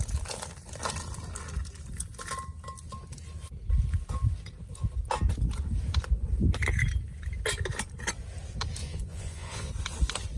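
Scattered clinks and taps of a steel pot and wooden chopsticks against a paper cup as udon noodles are poured into broth and stirred. The sharpest clicks come about five and a half and eight seconds in, over a steady low rumble.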